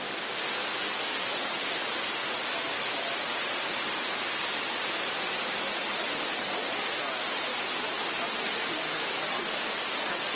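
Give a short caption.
Steady rushing noise like falling water, unchanging throughout, with a faint murmur of voices underneath.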